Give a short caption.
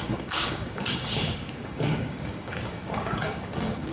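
Hand-eating sounds: fingers gathering fried rice grains on a wooden tray and the mouth chewing, a faint string of irregular clicks and wet smacks, a few of them sharper.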